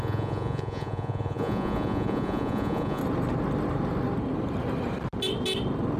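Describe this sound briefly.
Motorcycle engine running steadily on the move.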